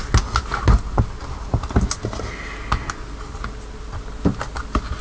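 Hinged stamping platform being used: its clear plastic lid is closed and hands press and pat it down to stamp an image onto card, giving a run of irregular sharp clicks and taps.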